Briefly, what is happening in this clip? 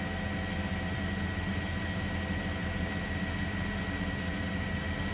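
Steady drone of a helicopter's engine and rotors with a constant high-pitched whine, unchanging throughout; no blasts or collapse can be heard.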